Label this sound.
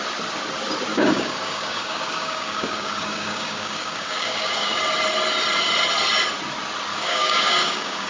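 hand tool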